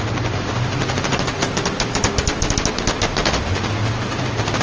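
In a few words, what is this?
bat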